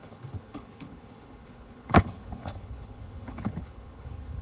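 Honeybees buzzing steadily around an open hive as wooden frames of bees are moved from a nuc box into the hive body. A sharp knock a little before halfway through is the loudest sound, with a few lighter wooden clicks around it.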